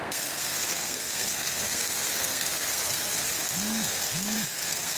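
Heavy rain mixed with hail falling on a paved yard and stacked jute sacks: a dense, steady hiss that gets suddenly louder just after the start. Two faint short rising-and-falling tones sound about a second before the end.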